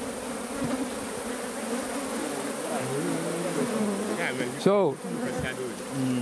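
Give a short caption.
A colony of honeybees buzzing steadily over the open combs of a top-bar hive, with a few sharp knocks along the way.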